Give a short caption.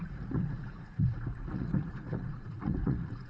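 Outrigger canoe paddling: paddle blades catching and pulling through the water in repeated strokes, with water washing along the hull.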